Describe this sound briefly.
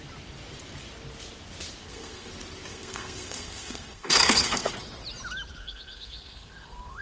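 Woodland background with birds calling in short rising whistles and a quick trill.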